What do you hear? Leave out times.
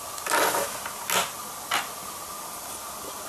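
Plastic K'nex connector pieces being handled, fitted together and set down on a wooden table: scattered sharp clicks and taps at irregular intervals, over a faint steady high hum.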